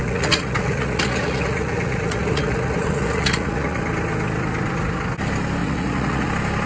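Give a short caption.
Compact tractor engine idling steadily.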